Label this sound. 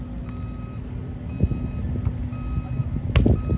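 reversing alarm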